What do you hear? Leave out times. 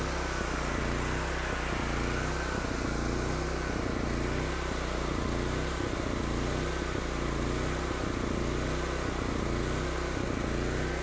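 Honda-powered Black Max 7000-watt portable generator's engine catching just after electric-start cranking.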